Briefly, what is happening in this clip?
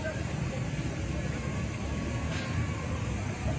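Steady low rumble of city outdoor ambience.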